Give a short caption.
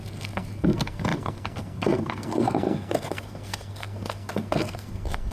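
Fingers mixing Stone Fix rock-adhesive powder and water into a slurry in a plastic tub.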